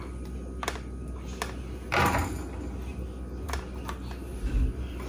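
Light clicks and one louder knock about two seconds in, from a metal ring mould and pan being handled as grilled courgette slices are pressed in by hand.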